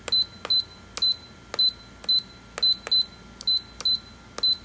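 Stylus tapping letters on the touchscreen keyboard of a Canon imageRUNNER Advanced C5240 copier, each tap a click followed by the panel's short high key beep, about ten in steady succession.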